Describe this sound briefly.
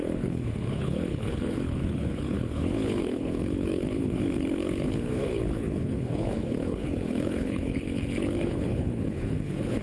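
Motocross dirt bike engine revving up and down as it is ridden hard over the track, heard close from a helmet-mounted camera.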